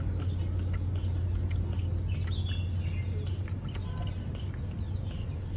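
A baby monkey sucking milk from a plastic bottle: soft scattered sucking clicks and a few faint high chirps, the clearest about two and a half seconds in, over a steady low hum.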